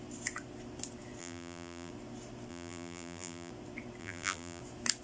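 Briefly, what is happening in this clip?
Small plastic toy lipstick and its clear plastic cap being handled: a few soft scattered clicks.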